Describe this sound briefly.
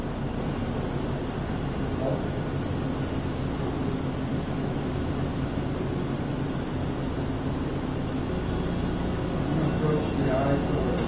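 Steady hum and hiss of running medical equipment in a laser eye-surgery room, even and unchanging, with a faint steady high-pitched whine on top.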